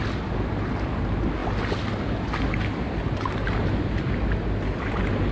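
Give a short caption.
Shallow river riffle rushing over stones, a steady wash of water with small splashes and trickles throughout, over a low wind rumble on the microphone.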